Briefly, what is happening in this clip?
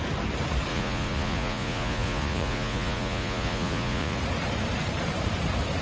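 Small waterfall cascading over rocks: a steady rush of falling, splashing water.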